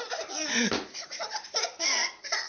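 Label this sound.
child laughter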